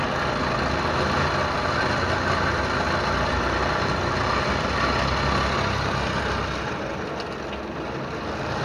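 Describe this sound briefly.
Truck engine running steadily.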